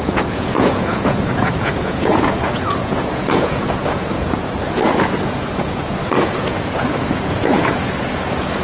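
Tennis ball struck back and forth with racquets in a baseline rally on a grass court: a sharp pop roughly every second and a half, with fainter small ticks between.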